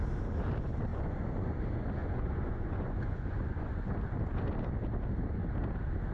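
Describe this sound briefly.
Steady wind rushing and buffeting over the microphone of a camera on a racing bicycle at speed.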